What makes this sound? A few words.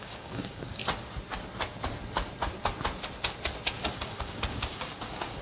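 wet felting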